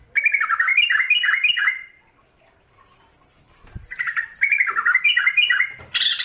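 Yellow-vented bulbul singing: a single note, then two bubbly phrases of quick rising-and-falling notes with a pause between them. Near the end comes a harsh chatter that runs into fast repeated notes.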